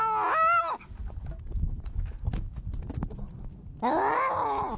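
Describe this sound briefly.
Cats caterwauling in a territorial standoff: about five long, wavering yowls that bend up and down in pitch.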